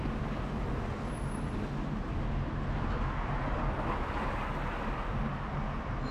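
Steady road-vehicle noise: a low running hum under an even rush of road noise, swelling a little about three and a half seconds in.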